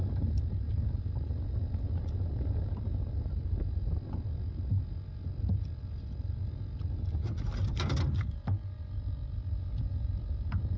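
Wind buffeting the microphone as a steady low rumble, with small clicks and knocks of handling a fishing tool and fish, and one brief louder scuffling burst about eight seconds in.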